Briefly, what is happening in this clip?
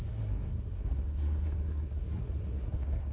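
Steady wind rumble on the microphone of a moving motorcycle, with motorcycle engine and road noise underneath.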